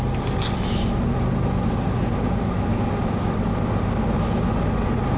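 Diesel locomotive engines of an approaching train, a low steady rumble growing gradually louder.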